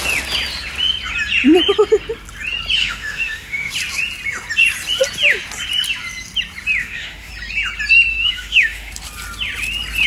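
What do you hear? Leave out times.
Many wild birds chirping and calling at once, a dense run of short, quick high chirps.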